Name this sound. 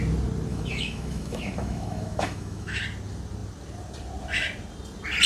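bird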